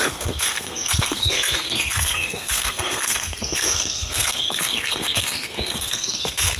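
Birds chirping over and over in the trees, short high falling and arching calls, with footsteps on a forest path.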